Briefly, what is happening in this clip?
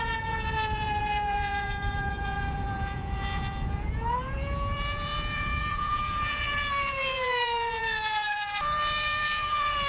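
Radio-controlled pylon racing plane at full throttle: a loud, high-pitched whine with many overtones.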